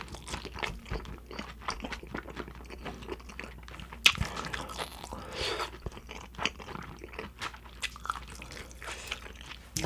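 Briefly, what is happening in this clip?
Close-miked eating of cold naengmyeon noodles.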